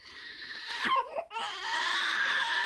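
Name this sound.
baby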